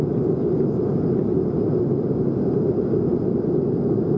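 Steady cabin noise inside an Airbus A220-100 in flight: an even, deep rush of airflow and its Pratt & Whitney PW1500G geared turbofan engines, with a faint high steady whine above it.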